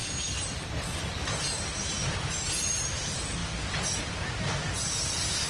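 Freight train of autorack cars rolling steadily past: a continuous low rumble of wheels on rail, with a high squeal now and then.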